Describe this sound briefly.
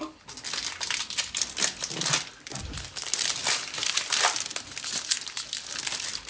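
Trading-card pack wrappers crinkling and tearing as packs are opened and handled.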